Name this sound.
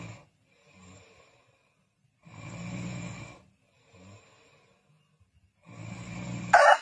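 snoring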